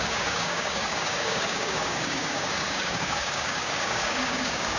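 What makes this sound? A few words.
water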